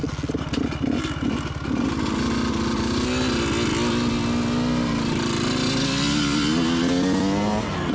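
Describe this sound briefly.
Dirt bike engine under way on a trail, its pitch climbing and falling again and again with throttle and gear changes, with several brief drops where the throttle is shut off.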